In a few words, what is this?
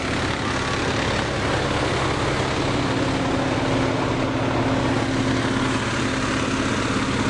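fire engine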